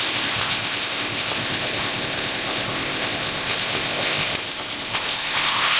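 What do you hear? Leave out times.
Coconut oil and butter sizzling in a hot non-stick wok over a gas flame.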